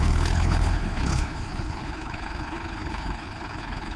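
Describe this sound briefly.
Diesel tractor engines (Swaraj 744 and Mahindra 555) running, working in the mud.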